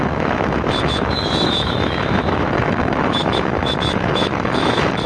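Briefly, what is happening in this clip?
Wind buffeting the microphone of a moving road vehicle, mixed with engine and traffic noise.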